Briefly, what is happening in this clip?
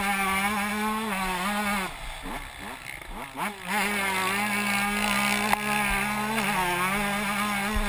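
Dirt bike engine heard close up from an on-board camera, revving up and down as it is ridden hard through a sandy motocross track.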